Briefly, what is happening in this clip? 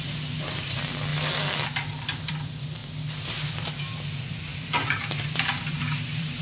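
Lobster sizzling on a teppanyaki iron griddle, with the clicks and scrapes of the chef's spatulas on the steel.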